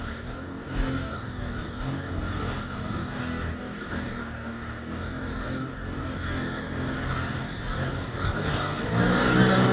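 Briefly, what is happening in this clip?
Jet ski engine running low and steady.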